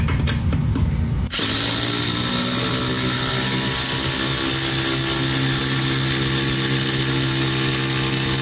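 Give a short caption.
Ryobi ONE+ brushless impact driver (PBLID02B) driving a long screw into stacked lumber.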